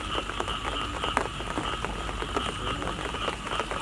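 Rain falling on mud and water, with many sharp drip ticks, over a steady animal chorus that pulses about three times a second.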